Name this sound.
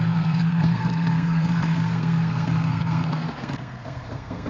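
engine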